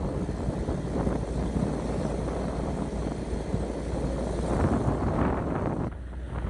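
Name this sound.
wind noise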